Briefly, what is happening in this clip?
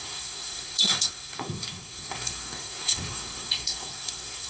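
Doughnuts sizzling in hot oil in a frying pan while a metal fork turns them, clinking and scraping against the pan.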